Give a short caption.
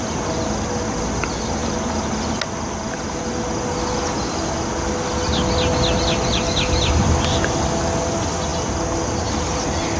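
Steady high-pitched trilling of insects outdoors at night.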